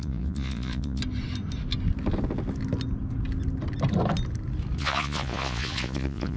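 Spinning reel being cranked, giving a steady whirring hum with many small clicks, over a steady low rumble. The cranking stops about three and a half seconds in, and a brief burst of rushing, splashing noise follows about a second and a half later.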